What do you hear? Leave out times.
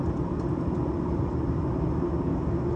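Steady cabin noise inside a Boeing 737-900ER during descent: a low, even rush of airflow and engine sound.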